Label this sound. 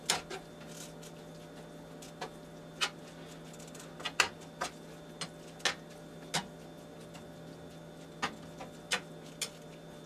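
spatula on pan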